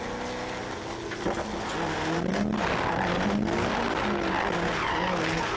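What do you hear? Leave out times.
Drift car's engine heard from inside the cabin, revving hard with its pitch climbing and dropping again and again through the corners, with tyres squealing as the car slides.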